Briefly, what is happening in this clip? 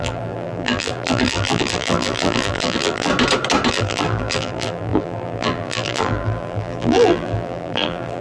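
Hydraulic shop press being pumped.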